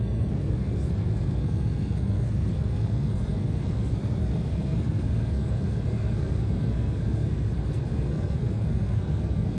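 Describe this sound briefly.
Steady cabin noise of an Embraer E175 jet on approach, heard from a window seat beside the wing-mounted turbofan engine.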